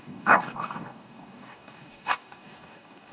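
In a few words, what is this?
puppy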